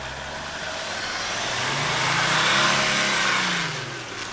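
Jeep Grand Cherokee engine revving under load as it climbs out of a muddy rut and drives up close by, the engine note rising to a peak about two and a half seconds in and then falling away.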